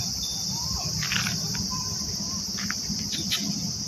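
Steady, high-pitched chorus of insects, crickets, on a summer evening.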